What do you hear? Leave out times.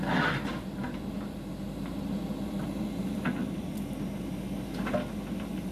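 JCB 3DX backhoe loader's diesel engine running steadily while the backhoe digs into earth and rock. Several louder moments of bucket scraping and knocking come through.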